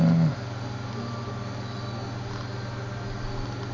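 A brief low pitched vocal sound, like a hummed 'mm', lasting about half a second at the start, then a steady low background hum with a few faint clicks near the end.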